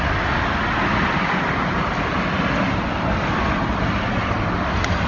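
Steady road traffic noise outdoors, an even, continuous hiss with no single vehicle or event standing out.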